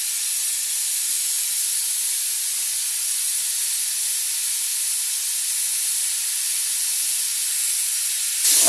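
Steam hissing steadily from a pot on a wood fire. It swells louder near the end, then cuts off abruptly.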